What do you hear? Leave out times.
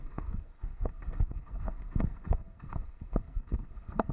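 Mountain bike clattering down a rough dirt trail: a quick, irregular run of sharp knocks and rattles as the bike hits bumps, over a steady low rumble.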